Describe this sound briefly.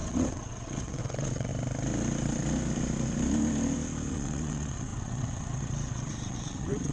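Dirt bike engine running on a trail ride, its revs rising and falling as the throttle is worked.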